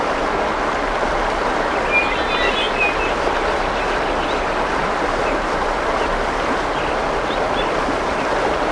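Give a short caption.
Steady rush of running water, with a few brief bird chirps now and then.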